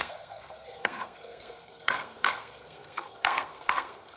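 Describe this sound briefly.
Knife chopping onion, chillies and tomatoes on a cutting board: irregular sharp strikes.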